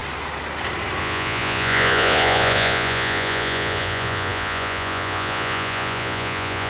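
Ferrari 812 Superfast's V12 engine running at a low, steady idle as the car creeps away from the curb, with a brief louder rush of noise about two seconds in.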